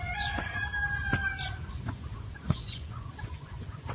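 A rooster crowing once, faint: a single long call lasting nearly two seconds at the start.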